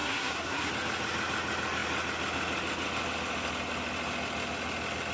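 Six-cylinder Cummins diesel engine in a speedboat, idling steadily.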